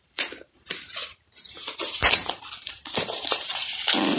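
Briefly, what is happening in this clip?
Clear plastic shrink wrap being torn and peeled off a small cardboard box, crinkling.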